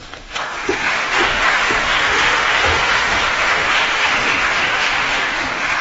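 Audience applauding, building up in the first second, holding steady and cutting off suddenly at the end.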